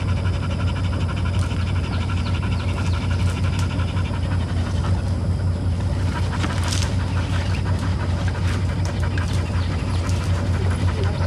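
A dog panting rapidly and steadily close to the microphone, out of breath from running and baying.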